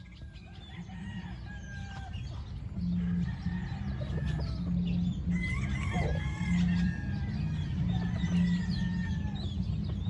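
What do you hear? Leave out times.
Gamefowl chickens clucking and calling on and off.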